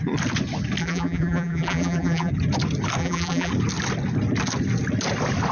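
Low, steady rumble of a small fishing boat at sea, with scattered light clicks and knocks from handline fishing gear being handled on board.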